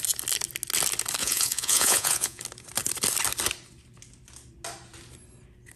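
Foil wrapper of a Panini Prizm football card pack being torn open and crinkled, a dense crackling that stops suddenly about three and a half seconds in. After that only a few faint ticks of the cards being handled.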